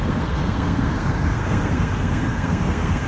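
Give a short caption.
Steady loud rush of wind through an open window of a moving car, mixed with road noise.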